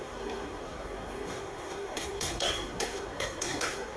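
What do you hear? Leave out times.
Metal spoon and utensil clinking and scraping against a ceramic-coated frying pan while pancakes are shaped and flipped.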